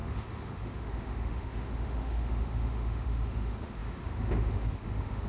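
Low, steady engine rumble of a motor vehicle, with a single short click about four and a half seconds in.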